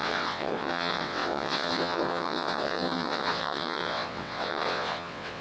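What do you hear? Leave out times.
Hurricane wind gusting against the microphone with driving rain, a low buffeting rumble under the hiss.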